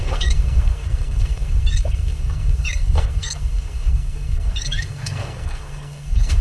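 Blacksmith lapwings calling: short, sharp high notes, repeated every second or so. A steady low rumble runs underneath.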